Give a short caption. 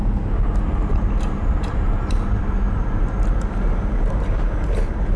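Loud, steady rumbling background noise with a faint low hum running through it, and a few sharp clicks scattered through it.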